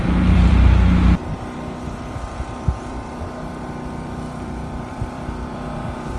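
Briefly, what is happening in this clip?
Heavy construction machinery's diesel engine running steadily.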